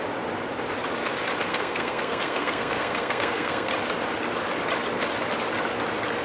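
Wire whisk beating egg yolks and sugar together in a bowl: a fast, steady, rhythmic clatter of the wires against the bowl.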